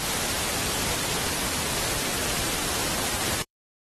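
Loud, steady hiss of static noise, spread evenly from low to high pitch, that cuts off abruptly to silence near the end.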